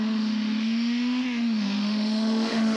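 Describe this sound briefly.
Racing hatchback engines revving hard, one car after another, the engine note repeatedly climbing under acceleration and dropping as the driver lifts off and changes gear.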